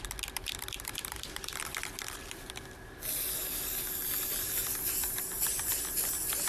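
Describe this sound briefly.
Aerosol spray-paint can being shaken.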